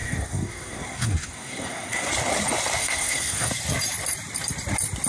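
Small waves lapping at a sandy river shore, with irregular low thumps throughout.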